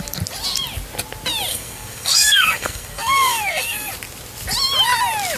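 Very young kittens mewing: a run of short, high mews that each rise and fall in pitch. The loudest comes about two and a half seconds in.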